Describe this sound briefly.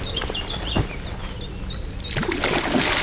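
Small birds chirping steadily, with water splashing near the bank from a hooked fish being played in the margin.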